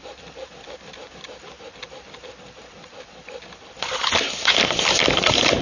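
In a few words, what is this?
camera handling noise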